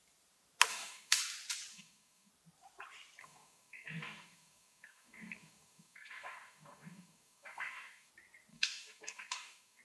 Sound effects > Animals
Woodpecker pecking a tree, and a falling bark. Location: Poland Time: November 2025 Recorder: Zoom H6 - SGH-6 Shotgun Mic Capsule
bark, bird, field-recording, forest, impact, pecking, woodpecker